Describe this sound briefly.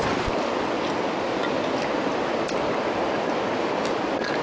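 Steady rushing of river water, with a few sharp clicks or knocks.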